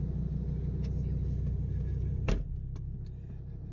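Audi R8 engine idling with a steady low rumble, heard from inside the cabin. About two and a half seconds in, the passenger door shuts with a single heavy thump, and the engine sounds a little quieter afterwards.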